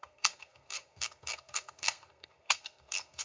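Thumbwheel film advance of a Dubblefilm Show 35mm plastic point-and-shoot being wound, its ratchet clicking in quick runs with a short pause midway. This is the winding that brings the frame counter from S to the first frame after loading.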